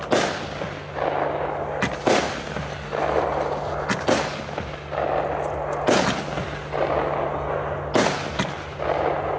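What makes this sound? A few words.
fireworks battery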